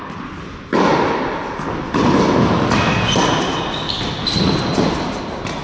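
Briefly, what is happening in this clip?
Tennis rally on an indoor hard court.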